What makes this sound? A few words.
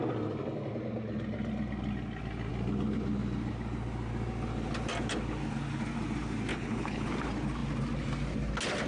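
car engine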